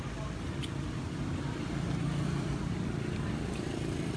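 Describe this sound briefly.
Street ambience: a steady rumble of road traffic with background voices and a few light clicks.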